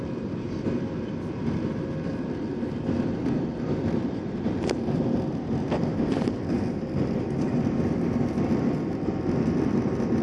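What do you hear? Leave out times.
Airbus A318 airliner cabin during the climb after takeoff: steady jet engine and airflow noise.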